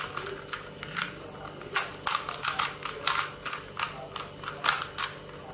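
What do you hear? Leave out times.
3x3 Rubik's Cube being solved by hand.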